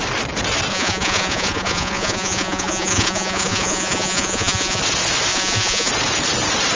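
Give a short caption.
Loud, steady wind rush buffeting the microphone of a motorcycle rider moving at road speed, covering the motorcycle's own engine.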